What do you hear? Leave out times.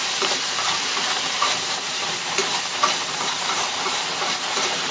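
Tomatoes and eggs sizzling steadily as they fry in a pan, with scattered clicks and scrapes of wooden chopsticks stirring the scramble against the pan.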